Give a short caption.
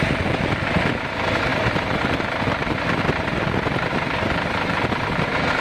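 Band sawmill running, a loud steady mechanical drone with a constant hum throughout.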